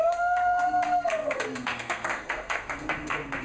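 An audience member's rising cry, held about a second, greets the revealed card, with a lower voice under it; then a small audience claps for the rest of the time.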